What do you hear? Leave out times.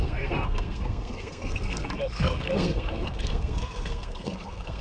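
Wind buffeting the microphone and sea water sloshing against the hull of a small fishing boat at sea.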